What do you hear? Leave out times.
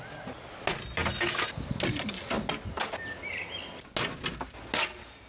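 Hammer blows on wooden wall planks, with boards knocking and cracking as the plank wall is knocked apart: irregular sharp strikes, some in quick clusters.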